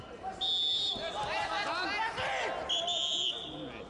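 Two short, shrill blasts of a referee's whistle, about a second in and again about three seconds in, stopping the wrestling, with shouting voices from the crowd in between.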